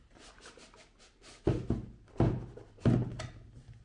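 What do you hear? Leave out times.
Cardboard product box being slid out of its sleeve and handled on a tabletop: a string of knocks and thumps with scraping cardboard.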